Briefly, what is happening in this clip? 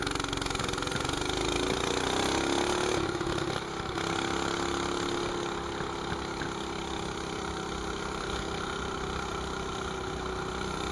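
Mini bike's 212cc single-cylinder four-stroke engine running under way, with an exhaust pipe fitted.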